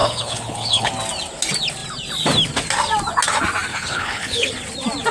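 Birds chirping with short, falling calls, several a second, with two sharp clinks about midway from a metal spatula stirring food in a wok over a wood fire.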